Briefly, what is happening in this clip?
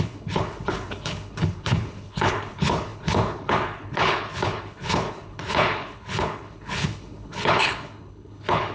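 Ceramic kitchen knife slicing and chopping ginger on a plastic cutting board.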